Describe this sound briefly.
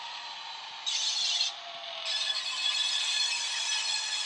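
Model Class 67 diesel locomotive running on a DCC sound decoder loaded with a Class 66 sound file.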